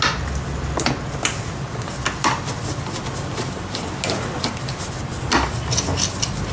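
Irregular sharp metallic clicks and ticks of a wrench and steel nuts as the nuts on the motor-mounting bolts of a Victor two-spring phonograph motor are worked loose, over a faint low hum.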